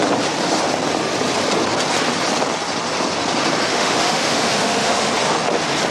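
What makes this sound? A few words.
engine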